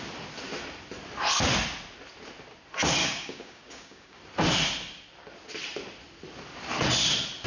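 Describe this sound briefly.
A man shadowboxing with punches and kicks.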